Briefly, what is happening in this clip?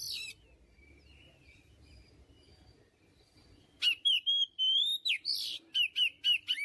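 Oriental magpie-robin singing in two bursts of rapid, varied whistles and down-slurred notes.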